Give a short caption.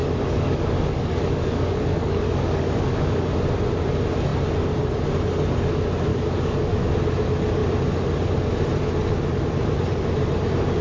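The four Wright R-1820 Cyclone nine-cylinder radial engines of a Boeing B-17G Flying Fortress running steadily. It is a loud, even drone heard from inside the fuselage.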